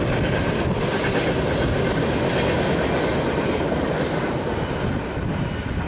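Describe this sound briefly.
A freight train of refrigerated boxcars rolling past, with a steady rumble of steel wheels on rail.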